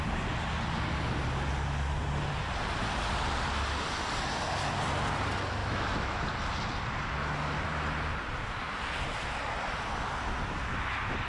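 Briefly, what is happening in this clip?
Wind buffeting the microphone with a deep, unsteady rumble, over road traffic with cars passing.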